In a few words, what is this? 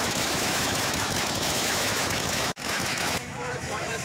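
crackling noise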